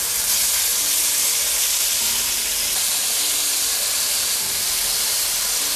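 Beef köfte patties sizzling steadily in an oiled cast iron pan as they are turned over with metal tongs.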